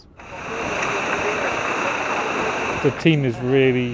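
Steady rush of water and wind aboard the racing trimaran Banque Populaire V under sail at speed, starting about half a second in. Voices come in over it near the end.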